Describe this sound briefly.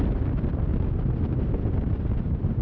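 Wind noise on the microphone of a motorcycle riding at highway speed, over the steady running of the Yamaha MT15's 155 cc single-cylinder engine.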